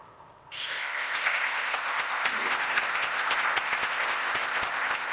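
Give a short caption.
Congregation applauding.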